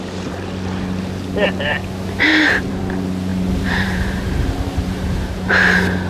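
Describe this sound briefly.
A steady low motor hum runs under the scene.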